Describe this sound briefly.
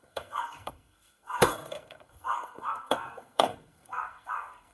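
Sharp plastic clicks and snaps as the top control-panel cover of a Sanyo top-loading washing machine is pried loose with a screwdriver and lifted open.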